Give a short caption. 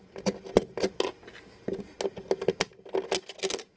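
Hand tool scraping and chipping grout and tile remnants from the edges of a travertine backsplash tile opening.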